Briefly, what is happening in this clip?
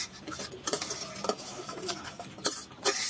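Metal spoons and forks clinking and scraping against steel plates while noodles are scooped and eaten, in many short, irregular clicks and scrapes.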